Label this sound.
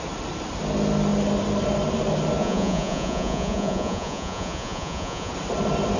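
construction machinery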